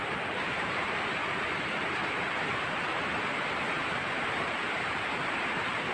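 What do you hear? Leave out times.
Heavy tropical rain pouring down, a loud, steady hiss of water.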